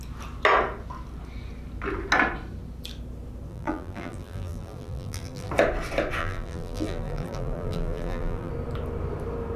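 Metal knife and fork clinking and scraping while cutting through a piece of lasagna, with a few sharp clinks.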